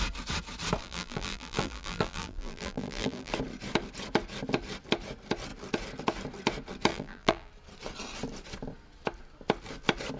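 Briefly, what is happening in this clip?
Onion being grated on a stainless steel box grater into an enamel bowl.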